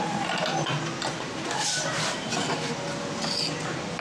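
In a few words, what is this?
dog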